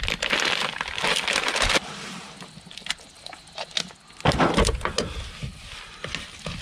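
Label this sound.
plastic packet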